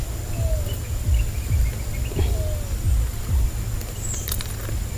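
Gloved hands unhooking a small triggerfish, with low rumbling handling noise on the microphone, a few faint short falling calls and a sharp click about four and a half seconds in.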